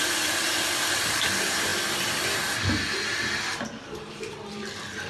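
Bathroom sink tap running steadily, then turned off about three seconds in with a low knock.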